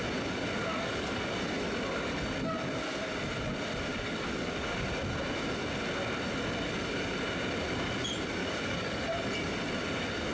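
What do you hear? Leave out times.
Freight train of tank wagons rolling steadily past on the Rhine valley line, a continuous loud rumble of wheels on rail. Steady high-pitched ringing tones run over the rumble throughout.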